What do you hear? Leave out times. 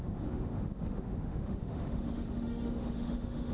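Kawasaki Ninja 300's 296 cc parallel-twin engine pulling away and shifting up.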